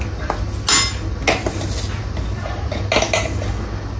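A few light clinks and taps of a small metal spice spoon against a jar and glass bowl while ground black pepper is scooped and sprinkled, the sharpest about a second in.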